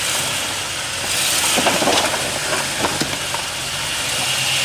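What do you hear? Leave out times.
Jeep Cherokee XJ engine pulling slowly at low revs as it crawls over boulders.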